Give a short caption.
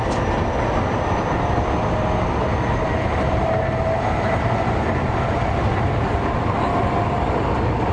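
Running sound of a Toei 10-300 series subway train (4th batch), heard from inside the car while it travels between stations: a steady rumble of wheels on rail.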